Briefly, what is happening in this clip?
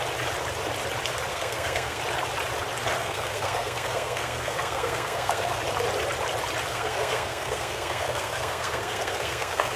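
Steady rushing water of a flowing stream.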